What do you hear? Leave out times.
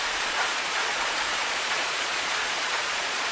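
Steady rain falling on a wet, hard surface, an even hiss of drops.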